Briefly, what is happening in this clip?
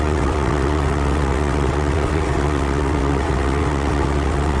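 Cessna 172's piston engine and propeller running steadily in cruise flight, a loud, even drone heard in the cabin.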